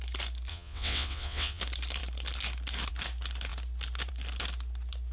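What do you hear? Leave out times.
A crinkly plastic Cheetos snack bag being worked at the top and pulled open, its film crackling and tearing throughout.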